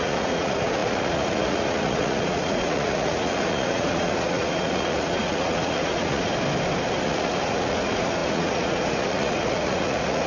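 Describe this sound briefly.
Steady, loud, unbroken mechanical din from a French fry production line's processing machinery, with a faint high whine running under it.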